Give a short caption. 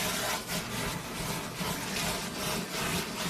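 Wet vacuum sucking coolant and sludge from a CNC machine sump through a flexible hose. It makes a steady rushing hiss broken by irregular surges as the nozzle draws in liquid and air.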